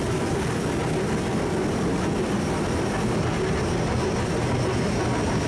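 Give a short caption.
Steady running noise in the cab of Southern Railway S15 class steam locomotive 847 on the move.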